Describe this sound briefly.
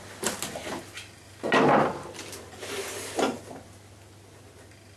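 Off-camera handling noises on a wooden workbench: several short knocks and clatters of wood and tools.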